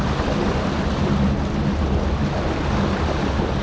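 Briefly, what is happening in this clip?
Bass boat's outboard motor running steadily under way, a constant low drone mixed with the rush of water along the hull and wind on the microphone.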